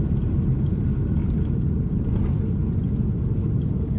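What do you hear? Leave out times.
Steady low rumble inside the cabin of an Airbus A330-900neo rolling along the ground after landing, with a faint steady hum under the rumble.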